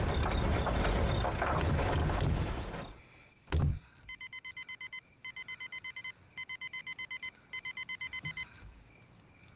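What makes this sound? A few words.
car engine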